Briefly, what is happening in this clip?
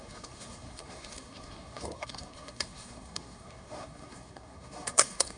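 A deer browsing on shrubs: scattered crisp snaps and clicks of leaves and twigs being pulled and chewed.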